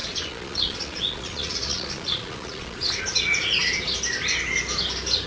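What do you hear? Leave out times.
Garden birds chirping and calling.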